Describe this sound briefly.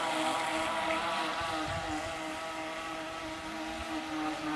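Twin brushed 380 electric motors of a Heng Long 3837 RC speedboat whining at high speed.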